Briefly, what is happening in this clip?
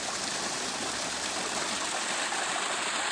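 Steady rushing of running water, an even wash of sound with nothing else standing out.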